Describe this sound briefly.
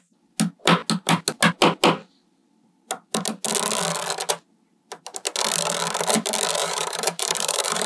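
Small magnetic balls clicking and snapping together in quick runs as rows and slabs of balls are pressed onto a build, with longer stretches of dense rattling.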